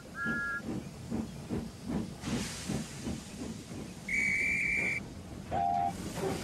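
Steam locomotive sounds: two short two-note whistle toots, then a steady chuffing beat of about two chuffs a second. A burst of steam hiss comes partway through, then one longer high whistle blast, a brief lower whistle and more hissing steam near the end.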